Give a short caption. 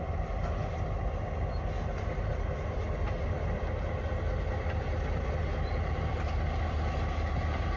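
Diesel locomotive of a train running with a steady low engine hum, growing steadily louder as it draws closer.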